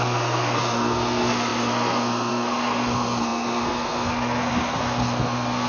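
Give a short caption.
Swift 40V 18-inch brushless cordless lawn mower running while pushed across grass: a steady electric hum with a few held tones over the whir of the spinning blade cutting grass.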